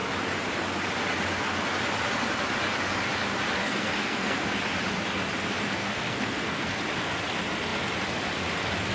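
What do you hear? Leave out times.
OO gauge Class 66 model diesel locomotive running on its track: a steady rolling rush of wheels on rail with a low motor hum.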